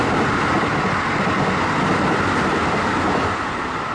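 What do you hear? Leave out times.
Electric commuter train running past close by.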